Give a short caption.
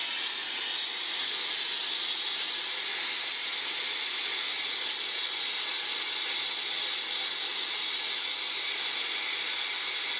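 Brazing torch flame hissing steadily as it heats a brazed copper refrigerant joint to sweat it apart.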